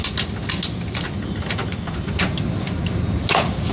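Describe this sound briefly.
Metal clinks and clicks of a wrench working the nut on a car battery's terminal clamp.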